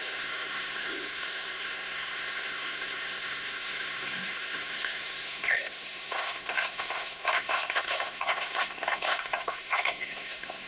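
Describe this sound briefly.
Chicken feet cooking in a stainless steel pot.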